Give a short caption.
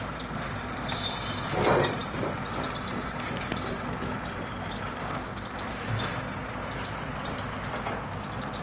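HO-scale model diesel train running on layout track: a steady rumble of motor and wheels.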